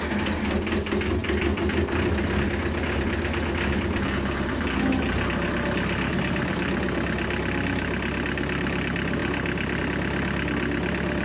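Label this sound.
tractor engine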